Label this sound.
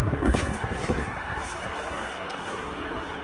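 footsteps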